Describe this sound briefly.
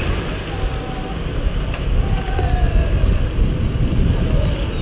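Wind buffeting a helmet-mounted camera's microphone while riding a bicycle on a road, a steady low rush that rises and falls, mixed with road noise.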